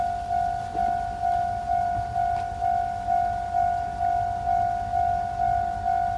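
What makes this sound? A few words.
crossing bell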